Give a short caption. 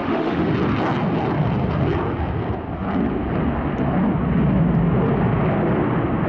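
Lockheed Martin F-35B Lightning II's single Pratt & Whitney F135 turbofan.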